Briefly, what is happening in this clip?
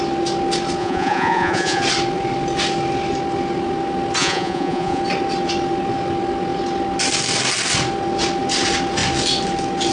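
Steel flat bars of a window grill frame being handled on a concrete floor: scattered light metal clicks and knocks over a steady hum.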